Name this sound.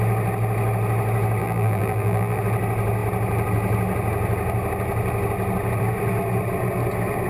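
motorcycle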